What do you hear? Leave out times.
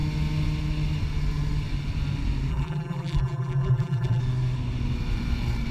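Racing go-kart engine at full race pace, heard from on board the kart.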